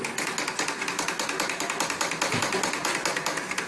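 Doser lever of an espresso grinder being flicked rapidly, a fast even clacking of about seven clacks a second, as ground coffee is dosed into a portafilter.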